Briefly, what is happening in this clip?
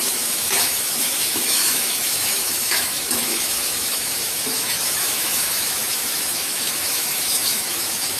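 Ground beef and strips of carrot and bell pepper sizzling steadily in oil in two steel woks, stirred with a metal spoon that gives a few sharp clinks against the pan.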